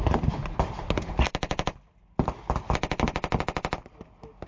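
Belt-fed machine gun firing blanks in very rapid bursts: a few scattered shots at first, a short burst about one and a half seconds in, a longer burst of about a second and a half after a brief gap, and another burst starting near the end.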